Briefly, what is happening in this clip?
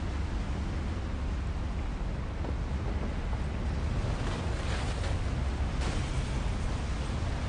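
Tornado soundscape of rushing wind.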